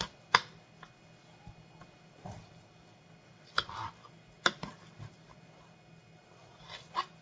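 Kitchen knife tapping on a cutting board while beef steak is diced into bite-sized pieces: scattered sharp clicks, a couple close together near the start, a few single ones in the middle and a small cluster near the end.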